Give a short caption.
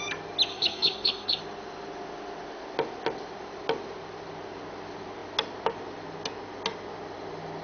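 Myna pecking at its own reflection in a window pane.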